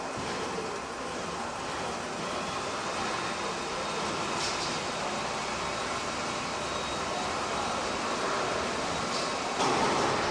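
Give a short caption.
Fully automatic double-head horizontal band resaw system running, a steady mechanical noise with a faint whine, as a timber beam is carried along its powered roller conveyor.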